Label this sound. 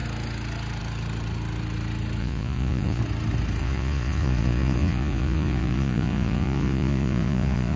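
engine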